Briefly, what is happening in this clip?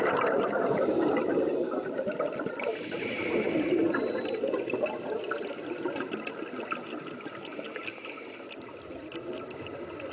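Scuba diver breathing through a regulator underwater: hissing inhalations alternating with rushing, gurgling bursts of exhaled bubbles.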